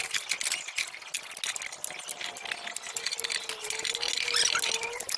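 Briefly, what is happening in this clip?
Small hand brush scrubbing the wet, greasy metal parts of a bench drill press: quick, irregular scratchy strokes with occasional sharper ticks.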